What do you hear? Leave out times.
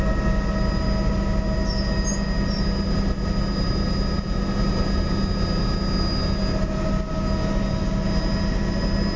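Helicopter in flight heard from inside the cabin.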